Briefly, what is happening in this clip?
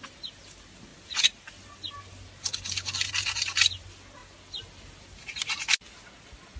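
A hand tool scratching along the mortar joints of a brick wall, in runs of quick back-and-forth strokes.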